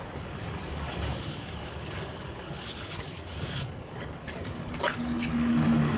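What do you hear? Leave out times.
Hand tools scraping and smoothing wet cement mortar along the edge of a wooden mould, over a steady background noise.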